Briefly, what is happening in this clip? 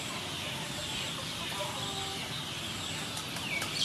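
Hands rubbing coarse salt into the skin of a boiled pork belly slab.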